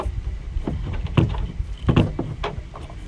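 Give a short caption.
Irregular clicks and knocks of hand handling: strands of plastic beads and a painted stick bumping on a table while a string is knotted onto the stick, over a steady low rumble.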